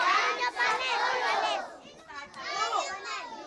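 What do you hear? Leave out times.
A crowd of young children's voices, many talking and calling out over one another.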